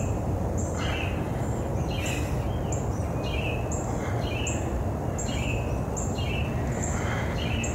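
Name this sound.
bird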